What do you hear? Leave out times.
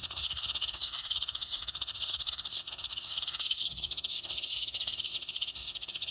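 Modded bird-trapping speaker, fitted with a 4.7 µF capacitor and a quartz piezo tweeter, playing a recording of sparrows chirping rapidly and without pause, high and bright. The sound is clear, not muffled or hissy.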